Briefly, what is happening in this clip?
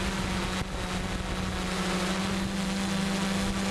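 Steady hum of a hovering multirotor drone's motors and propellers, its pitch wavering slightly, with wind rushing over the microphone.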